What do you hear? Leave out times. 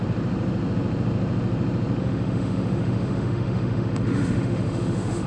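Mobile crane's engine running steadily, heard from inside the operator's cab.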